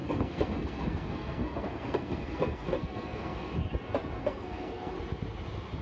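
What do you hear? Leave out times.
Indian Railways passenger coaches rolling past a station platform: a steady rumble of wheels on rail, with repeated sharp clacks as the wheels cross rail joints.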